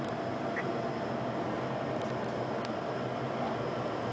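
Cockpit noise of a Bombardier Challenger 300 business jet in flight on approach: a steady rush of airflow and the two Honeywell HTF7000 turbofans, with a faint steady whine, heard from inside the cockpit.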